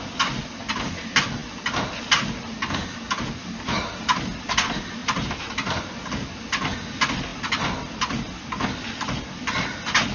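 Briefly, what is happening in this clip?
Regular footfalls on a Fitnord treadmill belt over the treadmill's steady running hum.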